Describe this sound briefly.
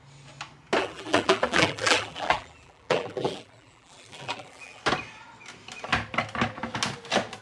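Clatter and clicks of a plastic food processor bowl and lid being set on the base and locked into place.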